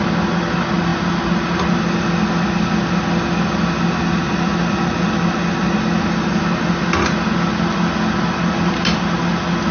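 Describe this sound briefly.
Steady hum and hiss of a kitchen cooker-hood extractor fan running, with a few faint ticks scattered through it.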